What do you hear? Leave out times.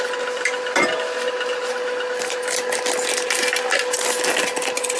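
Handling a portable stainless steel steam sterilizer: scattered light clicks and knocks as its metal lid is lowered and settled over plastic grow bags.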